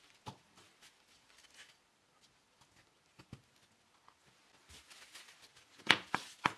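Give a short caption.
Paper towel rustling and rubbing over wooden joints as they are wiped.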